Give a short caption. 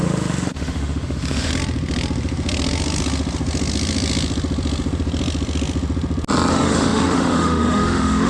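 ATV engines revving hard through mud and water, rising and falling in pitch, over several edited clips.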